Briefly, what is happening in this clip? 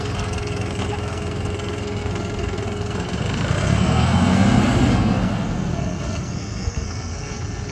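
John Deere 5405's three-cylinder common-rail diesel engine running under load while the tractor drags a cultivator through wet mud.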